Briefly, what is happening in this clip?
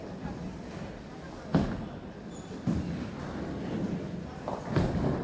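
Bowling alley din: ongoing background voices with a few sharp thuds of bowling balls landing on the lanes and striking pins.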